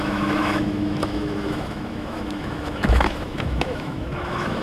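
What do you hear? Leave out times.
A windmill softball pitch delivered on a dirt field.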